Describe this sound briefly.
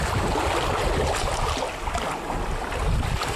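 Wind blowing across the microphone, an uneven low buffeting with gusts that swell and fade a few times.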